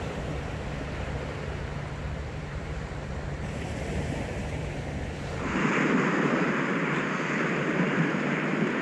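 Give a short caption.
Small waves washing up a sandy beach in a steady hiss.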